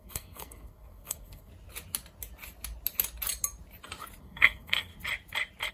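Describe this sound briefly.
Steel parts of a milling-head adapter handled by hand: light metallic clicks and clinks as a threaded steel rod is worked through the steel shank.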